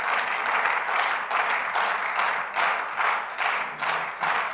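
Applause from the chamber: many people clapping steadily together.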